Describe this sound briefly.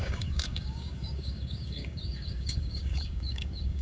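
A small bird chirping in a fast run of short high notes, over a steady low hum of rural background.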